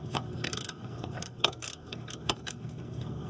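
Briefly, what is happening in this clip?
Metal clinks and taps of a wrench and fittings being worked by hand.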